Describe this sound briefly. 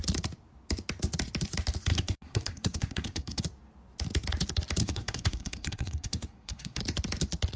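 Rapid computer-keyboard typing.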